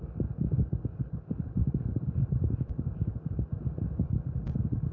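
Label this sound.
dog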